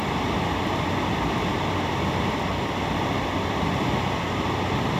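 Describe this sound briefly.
Steady road noise inside a moving car's cabin: tyres on pavement and the engine's low hum, with no sudden sounds.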